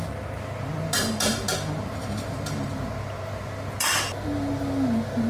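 Metal ladle knocking against an aluminium wok while blanched shimeji mushrooms are scooped out of the water: a few light clinks a little over half a second in, then one louder clank about three and a half seconds in. A steady low hum lies underneath.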